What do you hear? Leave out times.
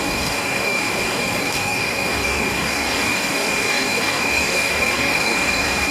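Mazak CNC lathe spindle spinning up.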